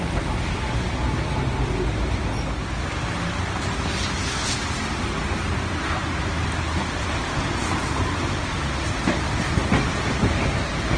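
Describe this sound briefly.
Vintage tram car 3005, a restored former Tobu Nikko line streetcar, running on street tracks: its wheels rumble and click over the rail joints, with wheel squeal on the rails.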